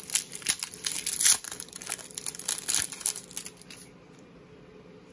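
Foil wrapper of a hockey card pack being torn open and crinkled by hand: a rapid run of sharp crackles that stops about three and a half seconds in, leaving quiet room tone.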